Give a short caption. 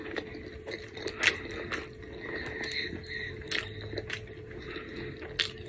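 Close-up chewing and mouth sounds of a person eating an egg, cheese and chorizo bagel sandwich.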